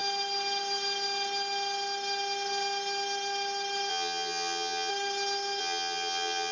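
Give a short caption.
High-speed electric spindle of a CNC wood router milling aluminium sheet: a loud, steady whine at one pitch with overtones and a hiss of cutting.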